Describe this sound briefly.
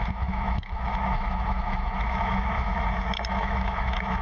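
Steady wind buffeting the microphone of a bicycle-mounted camera as the bike rolls along, with a low rumble throughout.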